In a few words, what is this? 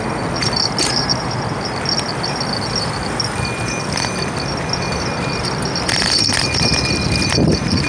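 bicycle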